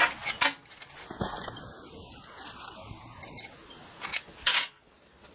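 Short lengths of twisted steel rebar clinking against one another and the steel bench top as gloved hands gather them up: a few sharp metallic clinks, one loud near the start and two more near the end.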